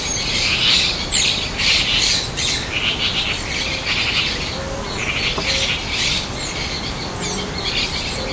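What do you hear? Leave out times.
A mix of wild birds chirping and calling.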